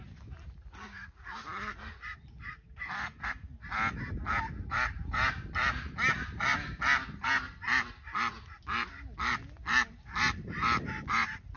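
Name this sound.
duck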